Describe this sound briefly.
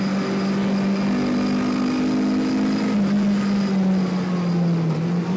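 Engine of a tuned Renault Clio heard from inside the cabin, holding steady revs.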